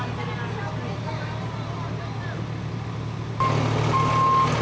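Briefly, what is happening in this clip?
Diesel engines of parked emergency vehicles idling with a steady low hum.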